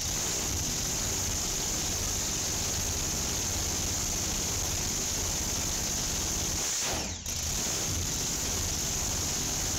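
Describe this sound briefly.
Supercharged V8 engine of a custom chopper motorcycle running very loud and being revved, so loud the recording is overloaded.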